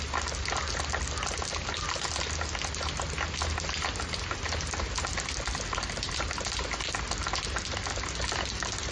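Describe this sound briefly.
Steady rain falling on leaves and wet rock: a dense, even stream of many small drop hits with no letup.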